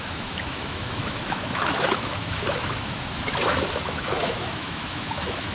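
A person wading into a shallow rocky pool, with water sloshing and splashing around the legs at a few of the steps, over the steady rush of a waterfall.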